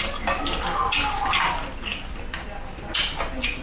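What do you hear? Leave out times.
Close-up eating sounds: wet smacking and chewing of fufu and chicken, with fingers squelching through the soup-soaked food and many small clicks from the mouth.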